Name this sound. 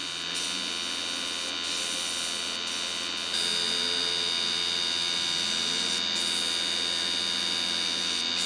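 air compressor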